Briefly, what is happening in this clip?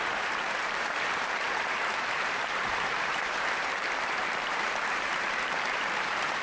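Concert audience applauding steadily: dense, even clapping with no break.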